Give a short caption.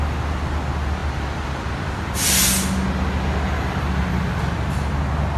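Steady low workshop hum.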